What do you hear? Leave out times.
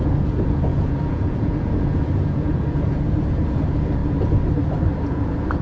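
Steady road and engine noise heard inside a car cruising on a highway, with a low drone.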